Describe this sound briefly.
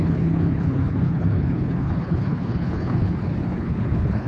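Airbus A320-216's CFM56 turbofan engines passing overhead at altitude.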